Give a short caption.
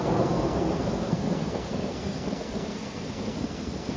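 A long roll of thunder over steady rain.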